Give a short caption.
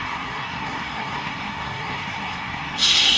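Circular buzz saw cutting through a birch log.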